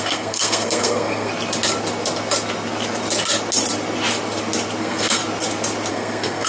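Irregular light metallic clicks and clinks of hand tools and small metal parts being handled while a PCP air compressor is worked on by hand.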